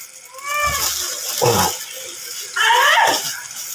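Three short, high-pitched wordless vocal calls. The first rises and falls about a second in, a brief falling one follows, and the loudest comes near the end.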